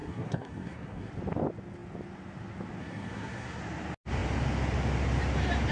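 Street traffic noise with a vehicle going by about one and a half seconds in. A little past four seconds the sound cuts out abruptly and gives way to a louder, steady low rumble of wind on the microphone.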